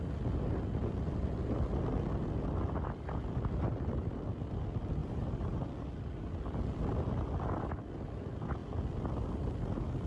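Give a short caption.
A ferry under way: the steady drone of its engines mixed with the rush of wind and water, with wind buffeting the microphone.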